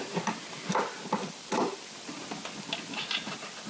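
A few faint, sharp clicks, about two a second for the first two seconds and then scattered fainter ticks: a Phillips screwdriver turning out a tail-light mounting screw.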